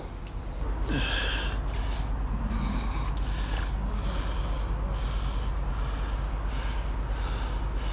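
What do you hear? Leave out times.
Heavy diesel truck engine idling steadily.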